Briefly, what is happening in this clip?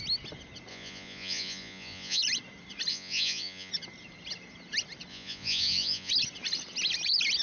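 High-pitched chirping and twittering bird calls in quick, irregular bursts, over a faint steady high tone. It is a recording played as a wild duck call for hunting.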